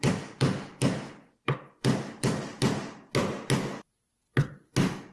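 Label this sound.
mallet and chisel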